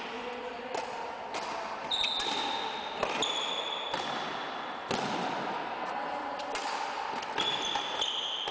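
Badminton rally in a large gym: sharp racket strikes on the shuttlecock and footfalls about once a second, with sports shoes squeaking on the hard floor in long high squeals.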